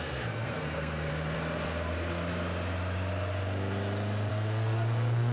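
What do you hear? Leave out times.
Turbocharged 4G63 four-cylinder of a 2G Mitsubishi Eclipse AWD with an FP3065 turbo, run on pump gas on a chassis dyno. After a couple of short revs it makes two full-throttle pulls, each climbing steadily in revs to a loud high-rpm roar before the revs fall away as the throttle closes.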